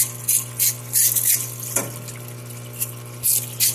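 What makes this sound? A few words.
parts washer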